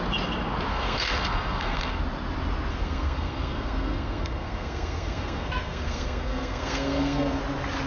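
Steady low rumble of city traffic, with an engine hum rising and falling near the end. A few sharp metallic clanks from an extension ladder come about one and a half seconds in.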